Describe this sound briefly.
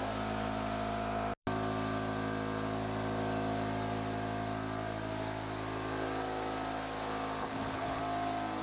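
Hose-fed spray gun hissing steadily as it mists liquid disinfectant.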